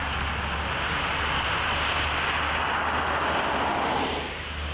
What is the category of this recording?
Sound effects > Vehicles